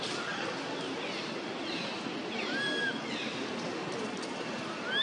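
Outdoor background hiss with a few faint high chirps and a short whistled note about halfway, then near the end a loud, quick upward-sweeping animal call.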